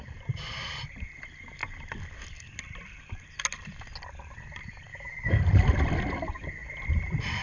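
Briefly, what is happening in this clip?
Underwater sound of a scuba diver at work.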